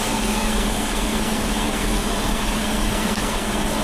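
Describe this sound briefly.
Steady fan hum and air hiss from a hot air rework station's blower.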